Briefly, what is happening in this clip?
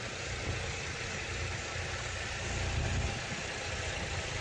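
Tractor engine idling steadily, a continuous low hum.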